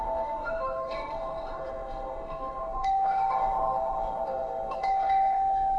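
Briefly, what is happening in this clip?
Wind chimes ringing.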